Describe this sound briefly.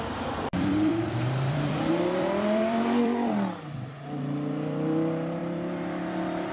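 Sports car engines revving hard as cars accelerate past one after another, the pitch climbing in repeated sweeps with a drop at each upshift.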